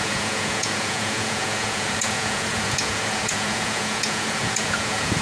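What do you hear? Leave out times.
Light clicks, about a dozen at uneven intervals, from a finger touching the plastic trip mechanism of a Siemens WL air circuit breaker, over a steady low hum.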